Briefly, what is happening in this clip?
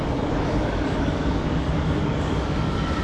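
Subway train running through an underground station: a steady loud rumble.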